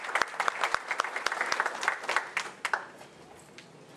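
Audience applauding; the clapping dies away a little over two and a half seconds in.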